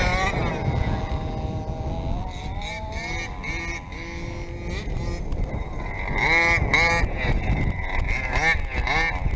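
Two-stroke petrol engine of a large-scale radio-controlled car revving as it is driven, its pitch rising and falling with the throttle. In the second half come quick repeated revs, about two a second.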